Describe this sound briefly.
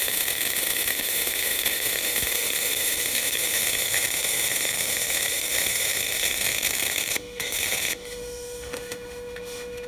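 MIG/MAG welding arc laying a bead on steel channel: a steady crackling hiss.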